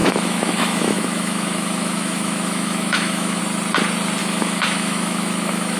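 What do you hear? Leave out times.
Diesel engine running steadily, a constant hum with a thin high whine over it, with four sharp clicks on top.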